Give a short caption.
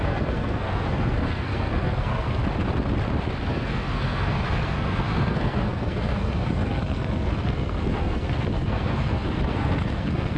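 Motorcycle riding at a steady road speed: the engine drones steadily under a thick rush of wind across the microphone, with no change in pace.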